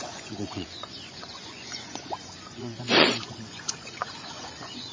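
Water sloshing and splashing as men wade and work a fine-mesh fishing net in shallow pond water, with one short, louder splash about three seconds in.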